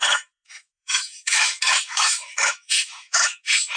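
Small hand mattock chopping into dry, stony soil, its metal blade striking and scraping through gravel with a crunch on each stroke. One stroke, a short pause, then quick strokes about three a second from about a second in.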